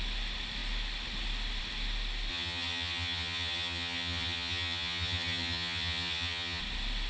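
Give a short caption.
Cessna 172 SuperHawk's piston engine and propeller droning steadily on approach to land, with wind rushing over the microphone.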